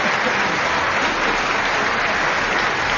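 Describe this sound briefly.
Theatre audience applauding: dense, even clapping that holds steady throughout.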